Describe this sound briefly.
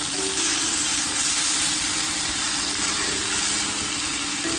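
Marinated beef steaks sizzling steadily as they pan-fry in a cast-iron skillet, with now and then the light scrape of metal tongs moving the meat.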